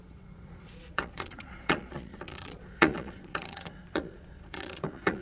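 Ratchet wrench clicking in short repeated bursts, about once a second, as a 14 mm bolt holding a Subaru rear wheel bearing hub is backed out. The clicking starts about half a second in.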